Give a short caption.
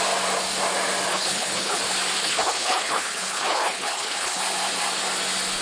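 Pressure washer running with a steady hum while its water jet hisses against a mud-caked car's bodywork.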